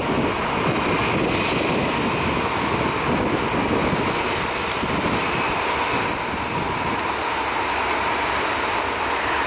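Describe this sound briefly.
Jet engines of a twin-engine airliner with tail-mounted engines (McDonnell Douglas MD-80/90 family) flying in low with its gear down. A steady jet rumble.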